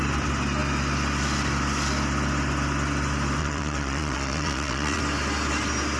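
Vehicle engine running steadily while driving, heard from inside the cabin: a constant low drone over road noise.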